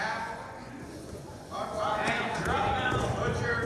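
Indistinct raised voices shouting in a gym, growing louder about two seconds in, with a few faint knocks.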